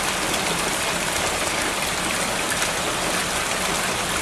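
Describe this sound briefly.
Steady rain falling on a roof: a dense, even wash of many small drops that keeps the same strength throughout.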